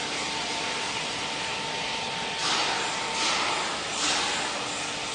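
PR GL-400 slab-edging line running: a steady machine hum from its saw motors and chain conveyor, with three short hissing surges in the second half.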